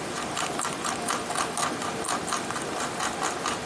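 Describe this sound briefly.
Rabbit chewing leafy green stems close to the microphone.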